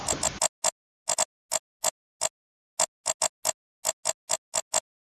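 Computer mouse button clicking faintly, about twenty short, sharp clicks at an uneven pace, some in quick pairs.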